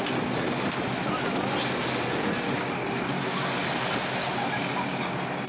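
Boat's engine running steadily with water rushing and splashing along the hull as it cruises.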